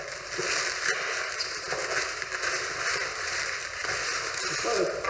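White plastic courier mailer bag crinkling and crackling as it is squeezed, turned and pulled at to get it open.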